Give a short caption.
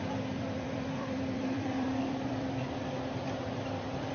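Samsung inverter refrigerator compressor running with a steady hum and a faint hiss while refrigerant gas is being charged into the system.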